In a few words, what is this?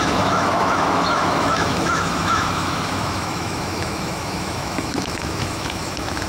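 bird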